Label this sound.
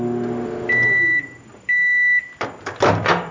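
microwave oven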